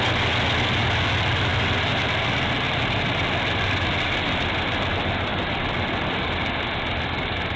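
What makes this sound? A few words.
diesel locomotive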